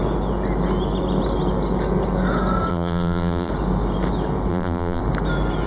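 Birds chirping and calling, with short high chirps scattered throughout, over a faint low steady drone from a diesel locomotive still far off down the line.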